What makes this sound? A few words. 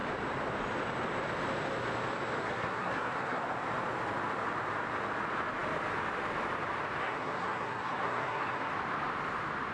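traffic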